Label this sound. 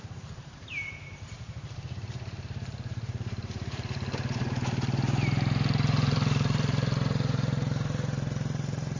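vehicle engine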